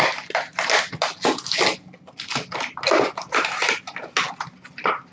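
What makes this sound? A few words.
card pack wrapper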